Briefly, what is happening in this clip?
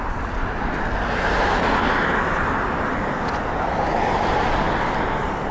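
A car passing on the street.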